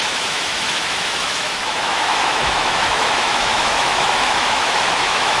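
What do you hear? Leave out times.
Steady rush of water running and splashing through the Great Laxey Wheel, an even noise with no pitch or rhythm.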